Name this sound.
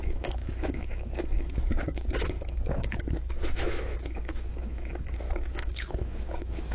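chewing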